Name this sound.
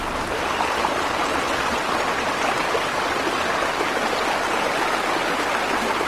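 stream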